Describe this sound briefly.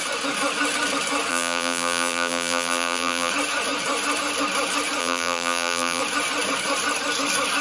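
A 1966 Cadillac's V8 being turned over by its newly wired Powermaster starter, on the first crank after the solenoid jumper was rewired.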